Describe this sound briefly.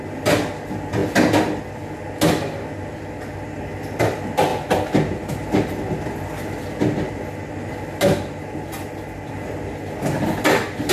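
Irregular knocks and bumps of groceries and containers being moved and set down in a kitchen.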